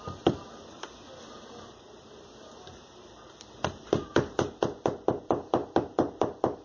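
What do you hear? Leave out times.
Quick, light taps of a hand tool driving a metal tack strip's tacks through sofa fabric into the wooden frame.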